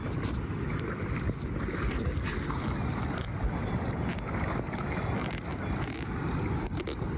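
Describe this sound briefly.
Wind blowing across the microphone over open sea water: a loud, steady, deep rumble with gusty flutter.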